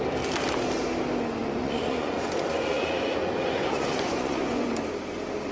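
Bobcat T770 compact track loader's diesel engine running under hydraulic load as its tree-puller claw grips and pulls an oak about five inches thick. The engine pitch sags under the strain about a second in and again near the end.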